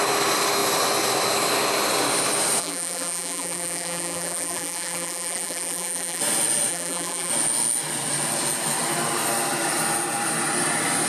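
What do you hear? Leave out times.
BAE Hawk T1 jet trainers' Rolls-Royce Turbomeca Adour turbofans running at taxi power, a steady jet whine over engine rumble.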